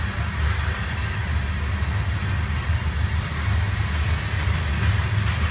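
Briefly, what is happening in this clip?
Covered hopper cars of a freight train rolling past.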